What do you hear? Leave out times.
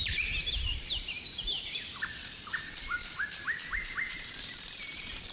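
Songbirds singing and calling, several at once: chirps, rapid trills, and runs of whistled notes that step down in pitch, one run after another.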